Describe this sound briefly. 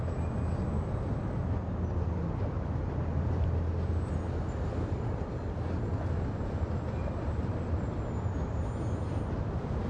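A CSX freight train of autorack cars rolling past, a steady rumble of steel wheels on rail.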